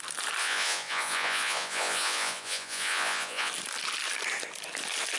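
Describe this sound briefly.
Siberian husky chewing and biting a used plastic drink bottle: loud crinkling and crackling of the thin plastic in irregular bursts, with a couple of brief pauses.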